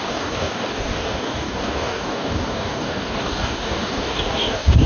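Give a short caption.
River water rushing steadily over rocks.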